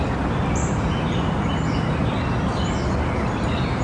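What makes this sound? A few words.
bird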